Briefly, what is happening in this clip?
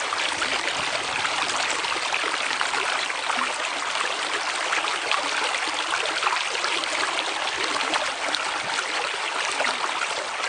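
Water of a stream rushing and babbling steadily, with a fine crackle over an even roar.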